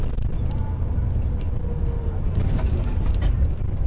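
Semi-truck heard from inside its cab while driving on a highway: a steady low engine and road rumble.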